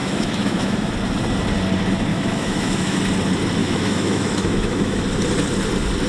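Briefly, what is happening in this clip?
Kubota DC-70 combine harvester running steadily while cutting and threshing rice: a continuous diesel engine hum over dense mechanical noise from the machinery.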